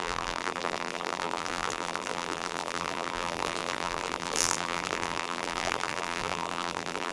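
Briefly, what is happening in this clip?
Small rocky mountain creek running steadily over stones and riffles.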